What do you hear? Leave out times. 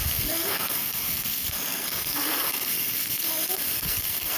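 Footsteps crunching through deep fresh snow, a steady crackle.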